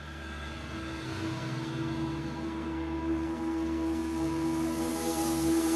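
A steady droning hum with several held tones, slowly growing louder.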